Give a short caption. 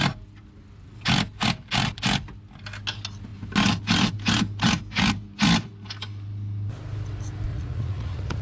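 Hand ratchet clicking in runs of quick strokes as the steering column's mounting bolts are run in, over a steady low hum.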